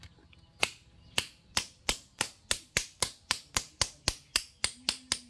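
A hatchet head striking a steel spoon laid on a wooden stump, hammering it flat: a few light taps, then sharp metal-on-metal strikes about four a second from about half a second in.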